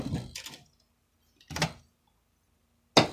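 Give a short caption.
A string of short clinks, knocks and rattles from hand coffee preparation: a paper filter being fitted, whole coffee beans scooped with a steel measuring scoop into the metal bowl of a blade grinder, and ground coffee scraped out with a wooden stick.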